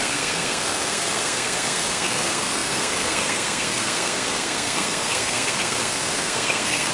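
Steady hiss with faint, short bird chirps now and then.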